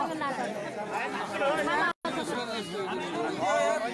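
Several men talking over one another in a crowd. The sound cuts out completely for a split second a little past halfway through.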